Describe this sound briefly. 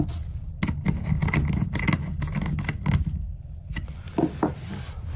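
Small metallic clicks and scrapes of cable lugs and terminal nuts being fitted by hand onto a voltage sensing relay's terminal studs.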